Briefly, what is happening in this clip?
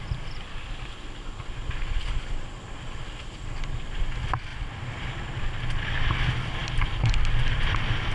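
Mountain bike riding down a dirt and leaf-litter trail: a rumble of wind on the helmet camera's microphone and tyres rolling, with rattles and clicks from the bike over the bumps.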